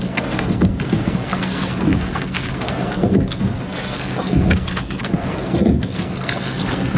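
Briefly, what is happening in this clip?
Coastal rowing boat under way.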